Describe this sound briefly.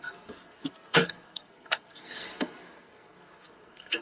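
Scattered light clicks and taps.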